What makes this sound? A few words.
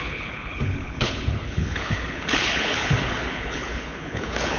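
buzzer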